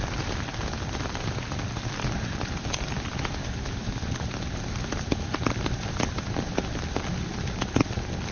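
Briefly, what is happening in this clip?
Heavy, steady rain falling on an umbrella: a dense patter with many individual drops ticking sharply on the canopy.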